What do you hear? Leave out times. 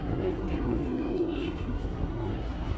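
Steady wind rushing over the camera microphone while riding along the road, with low road rumble.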